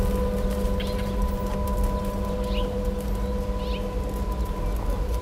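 A loose horse's hooves on a soft sand arena as it trots and canters, over a low wind rumble. A small bird chirps briefly four times.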